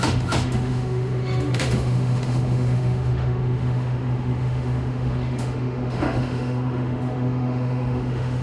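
Steady low hum inside a 2006 ThyssenKrupp Impulse traction elevator car, with several sharp clicks in the first two seconds and one more about six seconds in.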